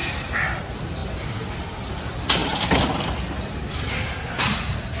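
Gym equipment clanking: three sharp knocks, two close together about two and a half seconds in and one more near the end, over the steady low rumble of a large gym hall.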